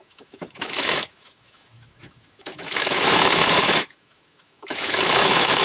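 Household sewing machine stitching through folded cloth in three runs: a short burst about half a second in, then two longer runs of about a second and a half each with a brief stop between. A few light clicks of the cloth being handled come before.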